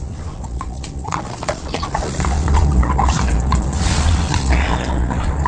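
A pet chewing, with many short, irregular crunching clicks.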